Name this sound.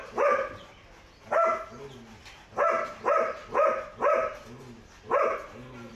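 dog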